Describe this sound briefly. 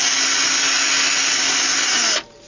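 Power drill driving a toolpost-mounted spindle to drill holes in aluminium pipe.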